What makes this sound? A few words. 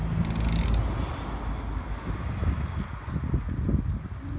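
toy ratchet dial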